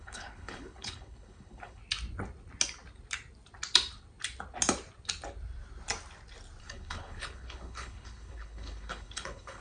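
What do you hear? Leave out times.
A person biting and chewing food close to the microphone: irregular short wet clicks and smacks.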